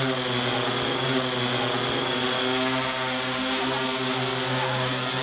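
Yuneec multirotor drone hovering close by, its propellers giving a loud, steady buzzing hum with a high whine on top. The sound cuts off abruptly near the end.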